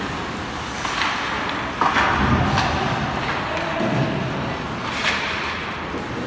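Ice hockey game sounds in an indoor rink: a few sharp clacks from sticks and puck over steady rink noise.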